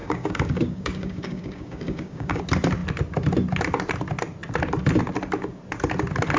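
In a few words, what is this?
keyboard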